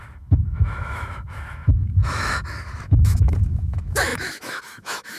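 A man panting and gasping hard as he strains to pull his shirt free from a shut car door. The breaths come in heavy bursts with a low rumble at first, then turn into a quick run of short, sharp gasps for the last couple of seconds.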